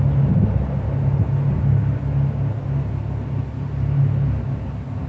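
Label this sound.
ambient rumble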